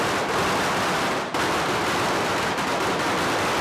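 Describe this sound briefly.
A long string of firecrackers going off in a continuous, rapid crackle of bangs.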